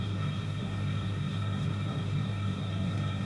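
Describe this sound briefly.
Steady low electrical hum with several evenly spaced overtones, holding level throughout.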